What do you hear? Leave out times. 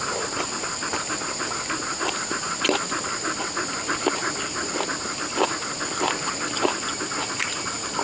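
A dog panting softly and quickly, close by. A few sharp clicks come through.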